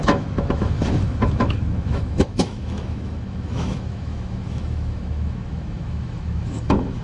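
Scattered metallic knocks and clinks of hand tools and parts as a motor mount is worked loose and pulled out of a car's engine bay, over a steady low rumble. The mount is badly worn, its rubber separated.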